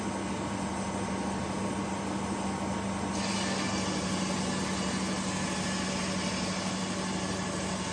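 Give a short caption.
Detroit Diesel engine running steadily at speed, driving a large circular sawmill blade through a pine log.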